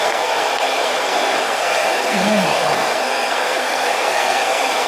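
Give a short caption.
Steady rushing-air noise from a blower-type machine running continuously.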